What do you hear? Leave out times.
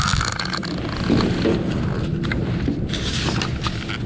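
A large paper poster rustling and crinkling as it is picked up from a stack and handled, in two spells.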